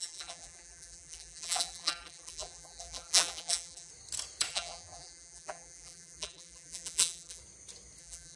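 Small, irregular metal clicks and taps from a motorcycle cam sprocket and timing chain being worked into place with pliers while the cam timing is set.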